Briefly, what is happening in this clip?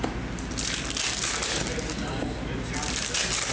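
Glossy Topps Chrome baseball cards being sorted by hand and dealt onto stacks on a table.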